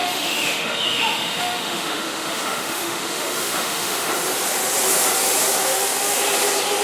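Keihan electric train running close past a station platform at speed: a steady loud rush of wheels on rail, with faint whining tones over it.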